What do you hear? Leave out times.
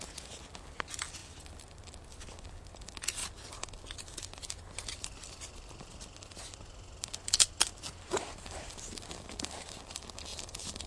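Small campfire of birch bark and twigs crackling, with irregular sharp snaps and pops.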